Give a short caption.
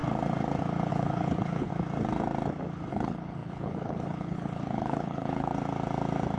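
Small engine of a compact tracked mini excavator running steadily, its note dipping and recovering again and again as the boom, bucket and tracks are worked.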